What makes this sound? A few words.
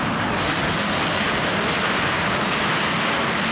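dirt bike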